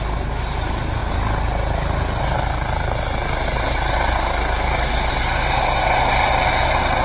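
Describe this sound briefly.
Air ambulance helicopter taking off.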